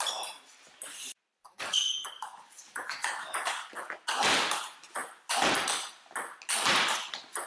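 Table tennis rally: the ball clicking off rackets and the table in quick, irregular strokes, the harder hits ringing on in the hall, with a few short high squeaks.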